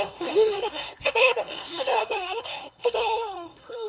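A toddler laughing and babbling in short high-pitched bursts.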